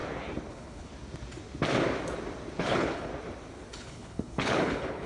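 Fireworks going off in the distance: four sharp bangs a second or two apart, each followed by a rolling echo.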